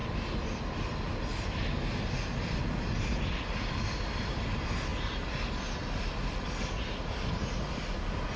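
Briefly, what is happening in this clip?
Steam locomotive 35028 Clan Line, a rebuilt Merchant Navy class, moving slowly with its train over pointwork.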